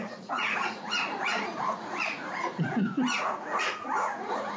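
A litter of young puppies whimpering and squeaking: short, high-pitched cries that fall in pitch, about two a second, some overlapping.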